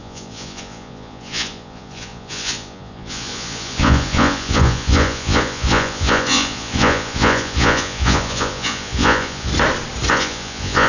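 A few light clicks as a leek is handled and trimmed. About three and a half seconds in, a chef's knife starts chopping the leek on a plastic cutting board, about three even strokes a second.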